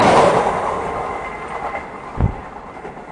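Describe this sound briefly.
Two passenger trains passing at speed on adjacent tracks, filmed from an open coach door: a loud rush and rattle of coaches going by close alongside, with a steady clatter of wheels over rail joints.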